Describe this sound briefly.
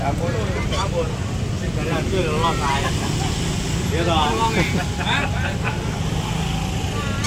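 Deep, steady bass rumble from a large outdoor 'sound horeg' sound system's subwoofers, with voices over it.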